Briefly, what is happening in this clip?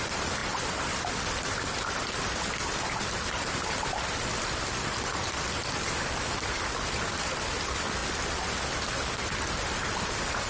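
Rain falling steadily on earthenware onggi crocks and their lids, a dense patter with many separate drops ticking on the pottery.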